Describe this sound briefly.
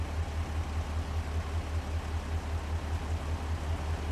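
Low, steadily pulsing rumble of an idling EMD SD40-2W diesel locomotive, whose 16-cylinder two-stroke engine beats evenly.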